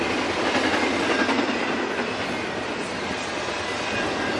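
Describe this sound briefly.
Double-stack intermodal freight train cars rolling steadily past, wheels running on the rails.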